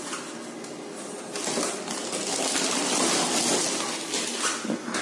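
Crinkling and rustling of the film pack's foil light-shield sheet as it is pulled out of the printer tray and handled. It starts about one and a half seconds in, is loudest in the middle and dies away near the end.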